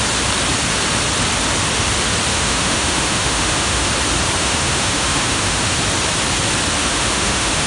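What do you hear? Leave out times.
Waterfall rushing: a steady, unchanging hiss of falling water.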